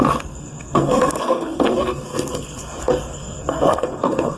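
Metal ladle stirring thick chana dal in an aluminium pressure cooker, scraping and knocking against the pot's sides and bottom in irregular clacks, about one or two a second.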